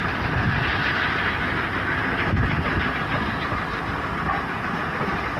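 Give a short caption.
Steam locomotive Flying Scotsman, an LNER A3 Pacific, passes with its train of wooden-bodied coaches.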